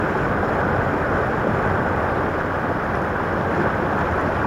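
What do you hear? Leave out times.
Steady wind and river noise with the low, even hum of a small motorboat engine passing on the river.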